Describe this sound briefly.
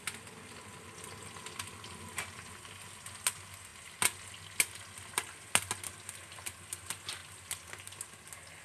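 Chopped onions frying in oil in an aluminium karahi, sizzling with scattered sharp ticks as they brown.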